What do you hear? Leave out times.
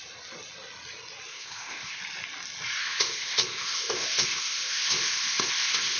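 Chopped onion and parwal pulp sizzling as they fry in a kadhai, with a metal spoon scraping and clicking against the pan as it is stirred.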